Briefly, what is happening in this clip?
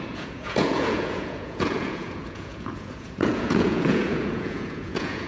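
Tennis ball struck by rackets and bouncing on the clay during a rally.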